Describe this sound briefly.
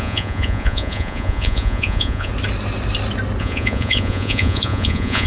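Small stream of water trickling and dripping over moss and rock in a paludarium, a scatter of many tiny drips over a steady low hum.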